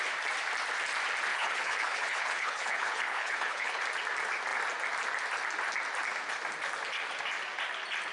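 Spectators in a sports hall clapping, a steady dense applause that eases off near the end.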